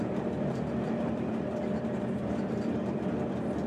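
Pilatus Railway electric rack railcar climbing the mountain, heard from inside the car: a loud, steady running rumble with a steady whine over it.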